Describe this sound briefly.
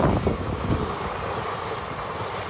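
Passenger express hauled by a WAP-4 electric locomotive passing at speed.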